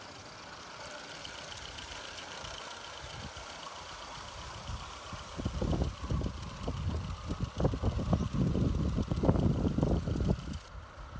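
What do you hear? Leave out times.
Live-steam gauge 1 Aster Union Pacific FEF 4-8-4 locomotive running fast with a freight train, valve gear notched up for a short cutoff.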